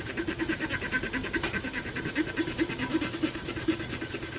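Cotton swab scrubbing rapidly back and forth on a black plastic computer case: a faint, even, rhythmic scratching of several strokes a second.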